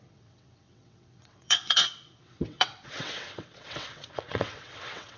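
A fork clinking against a mixing bowl, a few sharp clinks about two seconds in, then scraping and clicking as the fork works wet, sticky scone dough.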